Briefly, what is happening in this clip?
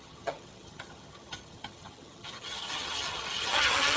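A few light clicks.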